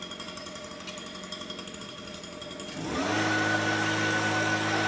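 Gas-powered handheld leaf blower idling with a fast, even chatter, then throttled up about three seconds in: its pitch rises quickly and holds at a steady, louder full-throttle run.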